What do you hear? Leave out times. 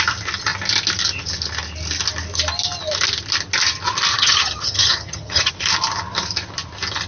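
Thin plastic packet crinkling and rustling in the hand as sugar is poured and shaken out of it into a bowl.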